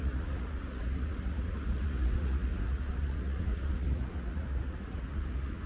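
City street ambience: a steady low rumble of road traffic passing on a nearby boulevard.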